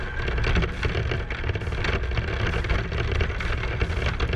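Radio-controlled car driving over a rough dirt trail, heard up close from on board: its motor running, with frequent knocks and rattles from the chassis bouncing over the ground.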